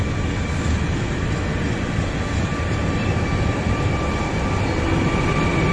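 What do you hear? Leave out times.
Freight train of covered sliding-wall wagons rolling past close by: a steady rumble of wheels on rail.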